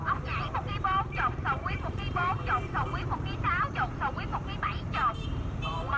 Speech > Solo speech
Woman sell squid and clam say 'Mực ống con bự chà bá một ký 80, mực ống nháy một ký 40, sò huyết một ký 40, sò huyết một ký 60, sò huyết một ký 70!'. Record use iPhone 7 Plus 2025.05.07 17:18